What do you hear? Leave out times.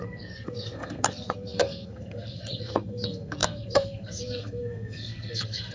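Birds chirping in the background.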